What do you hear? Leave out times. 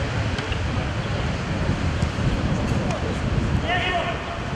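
Steady wind noise on the microphone with faint, distant players' voices.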